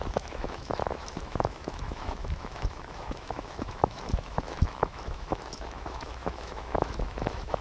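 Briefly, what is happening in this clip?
A horse's hooves walking on a dirt trail: a steady run of irregular clip-clop steps, with wind rumbling low on the microphone.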